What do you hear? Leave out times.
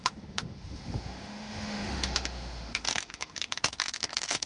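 Car tire rolling slowly onto two plastic toy motorcycles: a low engine rumble.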